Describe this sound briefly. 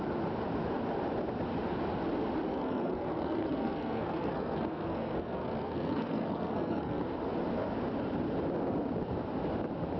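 A sailboat's auxiliary engine running steadily while motoring, under a loud, even rushing noise.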